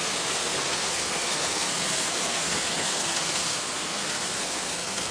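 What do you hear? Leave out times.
Steady rain sound: an even, unbroken hiss of rain falling on a surface.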